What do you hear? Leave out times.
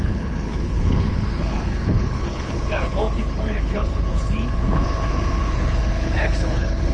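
Doosan GC25P-5 propane (LP) forklift engine running steadily as the truck is driven and brought to a stop, a low engine note with a steady whine above it.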